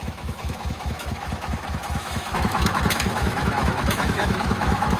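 Single-cylinder diesel engine of a công nông farm truck idling with an even, steady chugging, growing louder and harsher about two and a half seconds in.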